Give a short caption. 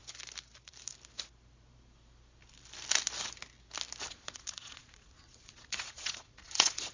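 Pink glitter slime being kneaded and squeezed with clear plastic sugar beads worked into it: irregular bursts of crunching and crackling as the beads are pressed through the slime, with quieter pauses between handfuls.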